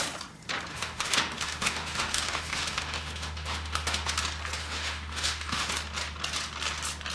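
Sheets of paper rustling and crackling as a toddler shakes them in his hands: a quick, irregular run of papery crackles.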